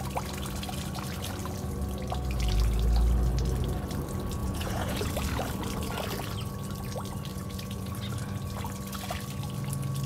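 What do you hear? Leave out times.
Water from a garden hose pouring over a steel karambit blade and splashing onto concrete as the rusty blade is rinsed after its soak.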